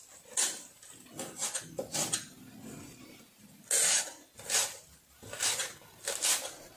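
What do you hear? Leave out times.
Kitchen knife chopping fresh coriander on a stainless steel chopping board, the blade tapping sharply against the steel.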